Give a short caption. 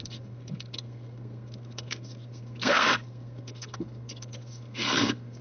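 Scissors trimming appliqué fabric close to the stitching: many quick light snips.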